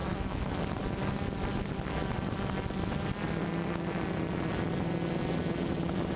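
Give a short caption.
DJI Phantom quadcopter's motors and propellers humming steadily, recorded from the drone itself, with wind rushing over the microphone.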